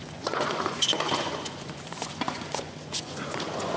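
Tennis ball struck with a racket: a sharp serve hit about half a second in, a return hit about half a second later, then lighter ticks of the ball and players' feet on the hard court. Applause begins near the end.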